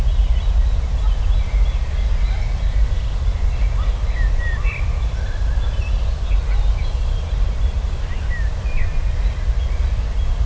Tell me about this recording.
17:00 Berlin, Buch, Mittelbruch / Torfstich 1